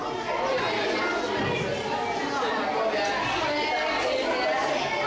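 Several people talking at once in a large room: overlapping chatter with no single clear speaker.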